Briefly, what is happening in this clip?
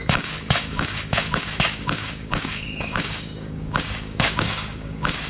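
Gunfire.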